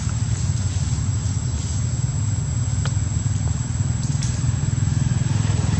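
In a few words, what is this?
background noise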